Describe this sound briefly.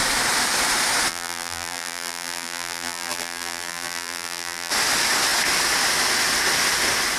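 Waterfall: a steady, even rush of falling water with no surges.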